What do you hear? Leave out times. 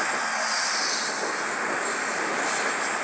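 Engine of a control-line stunt model airplane running steadily, its sound swelling and fading as the plane circles the pilot on its lines through loops.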